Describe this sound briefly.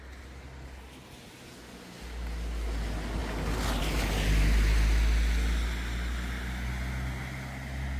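A car passing through floodwater.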